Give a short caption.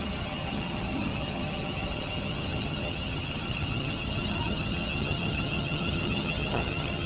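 A train running past.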